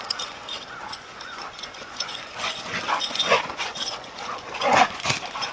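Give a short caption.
Dogs barking and vocalizing as they play-fight, in several bursts.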